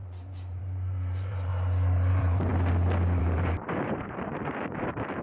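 A steady low machine hum that grows louder and stops abruptly about three and a half seconds in, followed by wind buffeting the microphone.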